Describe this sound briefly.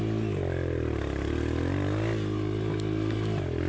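Off-road bike engine being ridden, revving up and easing off over and over.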